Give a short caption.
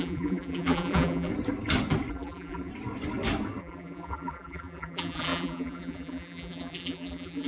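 Kitchen tap running into the sink while dishes are washed by hand, with the clinks and knocks of crockery being handled.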